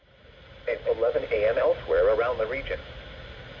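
A broadcast weather-report voice from a First Alert WX-150 weather radio's speaker, tuned to NOAA Weather Radio, over a steady radio hiss. The hiss fades in first, and the voice stops about three seconds in.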